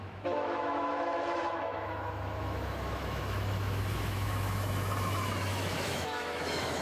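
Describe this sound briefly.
VIA Rail F40PH-2 diesel locomotive 6410 sounds its horn as it approaches at about 70 mph.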